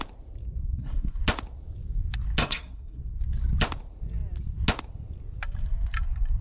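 Five handgun shots fired one at a time at a steady pace, roughly one a second, each sudden and sharp.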